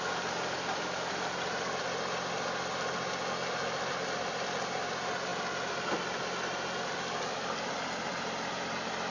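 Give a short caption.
Farm tractor's engine running steadily under load as it pulls a Kobashi 3 m harrow through a flooded rice paddy, puddling the field.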